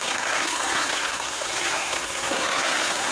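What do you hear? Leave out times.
Hand-cranked Chapin bag seed spreader being cranked while spreading fine grass seed: a rapid whirring clatter of its gear-driven spinner.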